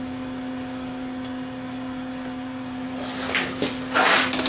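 A steady electrical hum from the workbench, then from about three seconds in rustling and a few light clicks as test leads and a scope probe are handled, loudest just after four seconds in.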